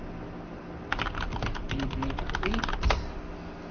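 Computer keyboard keys being typed in a quick run of keystrokes, starting about a second in and stopping about three seconds in, the last key press the loudest.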